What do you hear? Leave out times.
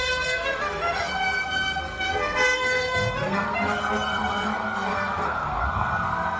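Several novelty siren horns on rally cars sounding at once, with overlapping wailing sweeps that rise and fall.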